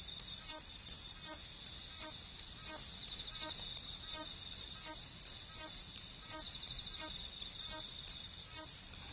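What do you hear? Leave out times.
Hatake-no-umaoi katydid (Hexacentrus unicolor) singing.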